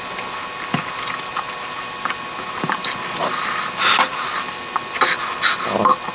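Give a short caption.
Close-miked eating sounds.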